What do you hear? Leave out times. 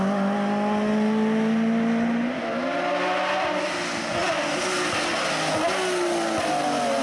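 Several hillclimb race cars driven flat out one after another. Their engines rev hard and rise in pitch, dropping sharply at each gear change or lift.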